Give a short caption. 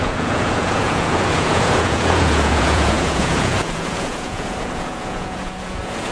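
Large sportfish yacht running fast past the jetty.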